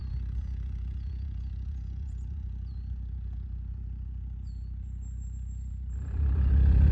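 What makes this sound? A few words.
car engine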